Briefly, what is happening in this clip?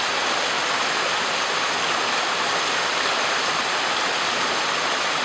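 Shallow rocky stream running, a steady, even rush of water that does not change.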